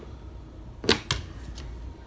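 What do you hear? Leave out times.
A dog's paw and claws tapping on a painted window sill while swatting at a fly.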